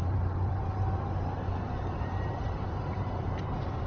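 Steady in-cabin drone of a Toyota cruising on a highway: a constant low engine hum under road and tyre noise.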